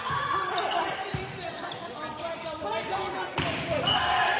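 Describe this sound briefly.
Volleyball players shouting and calling out in a large gym.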